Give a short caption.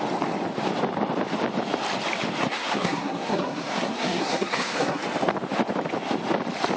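Wind rushing on the phone microphone over the wash of shallow surf swirling and splashing around pink rubber wellington boots standing in the sea.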